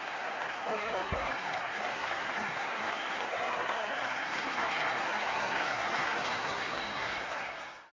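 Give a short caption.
Large hall audience applauding steadily.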